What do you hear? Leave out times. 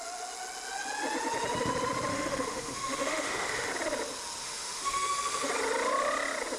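Bafang G60 front hub motor spun up by throttle with the wheel off the ground.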